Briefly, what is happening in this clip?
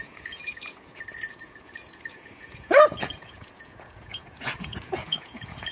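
Beagles giving tongue on a hare's scent: short, high yelps and barks in scattered clusters.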